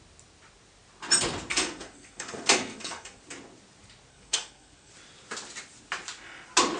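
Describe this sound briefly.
Irregular knocks, clicks and scuffs of a person moving about a workshop, handling things and walking on the concrete floor.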